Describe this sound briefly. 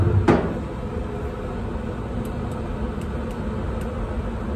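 Pellet grill running in smoke mode during start-up, its fan giving a steady rushing noise, with a few metal knocks and clunks.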